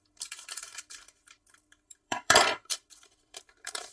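Foil wrapper of a trading card pack crinkling and tearing as it is ripped open by hand, in several short bursts, the loudest about two and a half seconds in.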